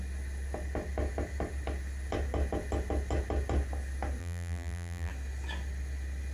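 Spatula knocking against the sides and rim of a cooking pot full of thick soup: a run of taps, then a quicker, louder run of about nine, then a few single taps.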